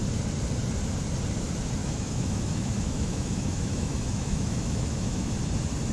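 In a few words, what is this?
stream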